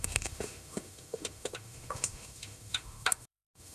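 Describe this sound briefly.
Irregular small snaps and clicks of fresh herb leaves being picked off their stems by hand and dropped into a steel bowl, with a steady high insect drone behind.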